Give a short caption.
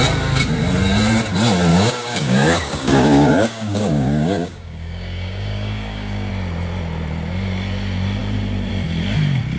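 Enduro dirt bike engine revving up and down as the throttle is worked over a rough forest trail.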